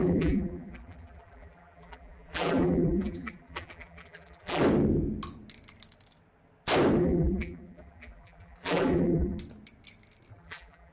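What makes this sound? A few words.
rifle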